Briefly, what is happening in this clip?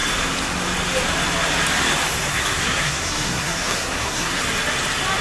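Car driving slowly along a wet city street: steady engine hum and tyre hiss on the wet road, with faint voices from the street.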